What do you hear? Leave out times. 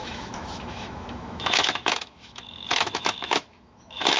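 Metal tools clinking and knocking as they are handled.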